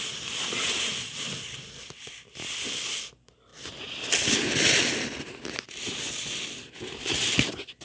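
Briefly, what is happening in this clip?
Handling noise: uneven swells of rustling, scraping noise with scattered clicks as the wheeled rig is rolled around and the camera is held in one hand.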